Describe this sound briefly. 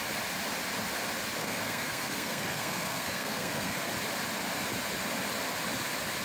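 Tiered waterfall cascading over rocks: a steady, full rush of white water.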